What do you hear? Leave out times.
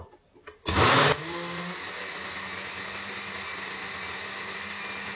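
Oster countertop blender blending a thick pumpkin and papaya smoothie. After a few light knocks.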